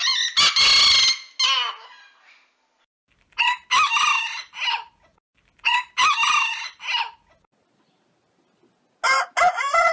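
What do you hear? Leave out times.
Roosters crowing, one call after another.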